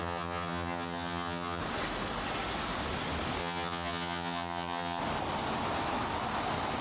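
Street traffic: cars driving past over a cobbled road, a steady rumble of engines and tyres that grows a little louder about halfway through.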